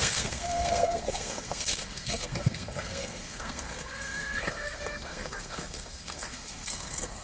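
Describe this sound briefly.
Chickens clucking, a few short calls spread through.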